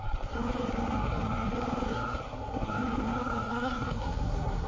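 Honda Tornado 250's single-cylinder motorcycle engine running at low road speed. Its pitch drops briefly about two seconds in as the throttle eases, then steadies again before it fades about four seconds in.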